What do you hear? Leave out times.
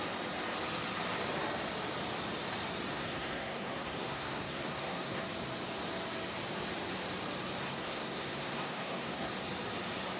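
Sawmill machinery running: a steady, loud, noisy din from the saws and dust collection, with a constant low hum underneath.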